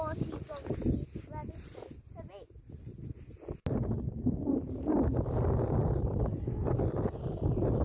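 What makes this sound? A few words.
wind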